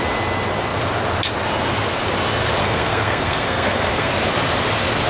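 Steady outdoor background hiss, with one sharp click about a second in and a few faint, brief high peeps scattered through.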